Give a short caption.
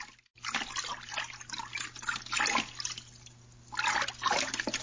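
Water splashing and sloshing in uneven bursts as a dog paddles through it.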